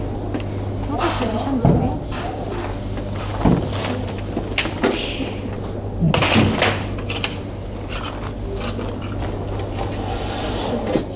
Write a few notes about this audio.
Doing shopping at housing estate supermarket.